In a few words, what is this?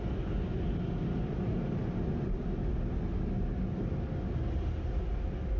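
car wash dryer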